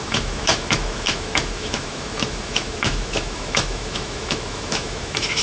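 Eraser worked back and forth over watercolor paper to lift pencil lines, giving a light tick with each stroke, about three a second at an uneven pace. Near the end it turns to a scratchier rubbing.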